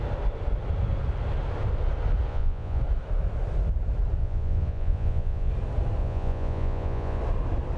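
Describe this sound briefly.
Boeing 737-800's CFM56 jet engines on the landing rollout.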